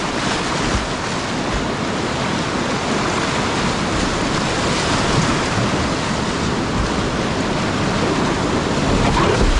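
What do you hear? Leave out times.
Whitewater rapids of a steep mountain creek rushing and churning steadily around a kayak running down through them, heard close from the boat.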